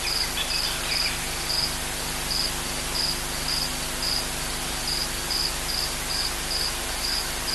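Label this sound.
insect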